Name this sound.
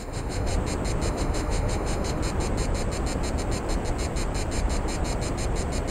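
ambience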